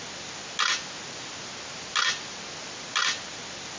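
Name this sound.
click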